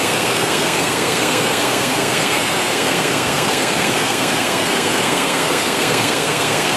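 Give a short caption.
Heavy rain falling steadily: an even hiss with no thunder.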